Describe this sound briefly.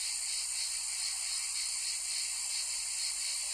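Chorus of cicadas, a dense high buzzing that pulses rapidly.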